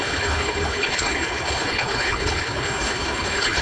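A few faint, scattered metallic clicks of a wrench on the fuel filter tower's base bolts, about five over the stretch, two of them close together near the end, over a low steady background rumble.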